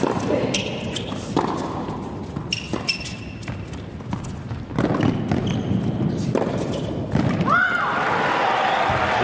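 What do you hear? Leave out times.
A long tennis rally on an indoor hard court: racket strikes and ball bounces in a steady back-and-forth rhythm, with short high squeaks between hits.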